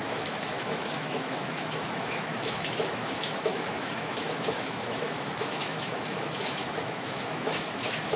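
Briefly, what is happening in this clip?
Steady rain falling on a street: an even hiss with many separate drops striking close by as frequent sharp ticks.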